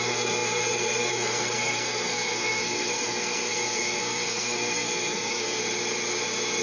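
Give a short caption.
Thunderbolt 1000 siren rotator's electric motor running steadily on 220 volts, turning the rotating assembly through belts, pulleys and gears: an even, unchanging hum and whine.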